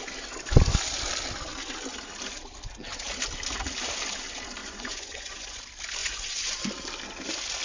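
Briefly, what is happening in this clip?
Water running from a fountain spout and splashing steadily into a stone basin.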